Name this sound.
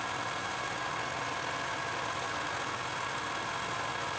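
lathe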